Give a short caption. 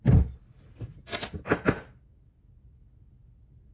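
Clinks and knocks of a metal spoon, bottles and a bottle cap against a ceramic bowl and stone countertop while sauce ingredients are measured.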